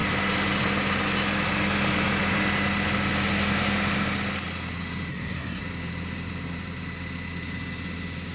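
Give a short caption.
Tractor engine running steadily under load while a front-mounted cutter bar mower cuts standing grass.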